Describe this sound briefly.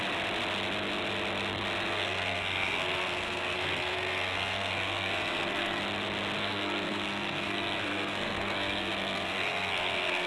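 Electric motor and propeller of a radio-controlled Cessna 172 model in flight, heard from a camera under the wing: a loud, steady drone mixed with wind rush, its pitch shifting slightly a couple of times.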